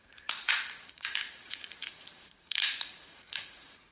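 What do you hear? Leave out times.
Cooked lobster shell cracking and snapping as it is broken apart by hand, in several short spells of sharp crackling with pauses between.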